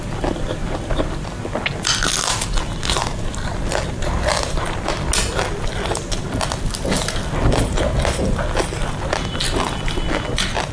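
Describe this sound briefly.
Close-miked chewing of rice and crisp fried fish: wet mouth clicks with repeated crunching.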